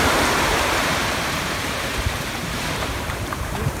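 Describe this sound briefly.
Small ocean waves breaking and washing over the shallows.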